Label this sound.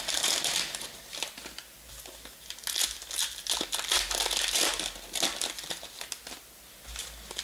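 card pack wrapper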